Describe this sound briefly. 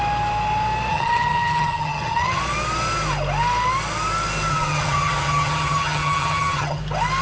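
Jeep Cherokee working through door-deep mud.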